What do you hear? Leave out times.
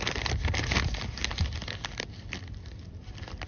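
Plastic milk pouch crinkling and crackling in the hands while small drainage holes are punched through it with a nail.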